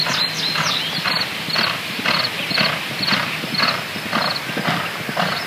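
Steady clip-clop of hoofbeats, about two a second, with small birds chirping high above.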